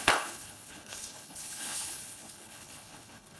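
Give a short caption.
A thin wooden cello rib being bent against a hot bending iron under a metal strap: a steady sizzling hiss of steam from the heated wood, with a few sharp clicks.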